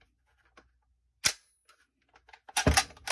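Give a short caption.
Sharp metallic clicks and snaps from a Norinco Type 97 rifle's parts being pressed and pinned back together during reassembly, about six in all, spaced out with quiet between.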